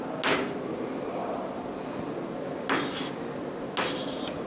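Chalk writing on a chalkboard: three sharp taps as the chalk strikes the board, each followed by a short scratchy stroke.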